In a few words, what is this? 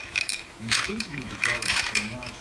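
baby rattle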